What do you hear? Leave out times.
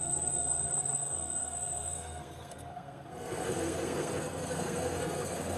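Metal lathe cutting steel, the tool bit peeling off curled chips.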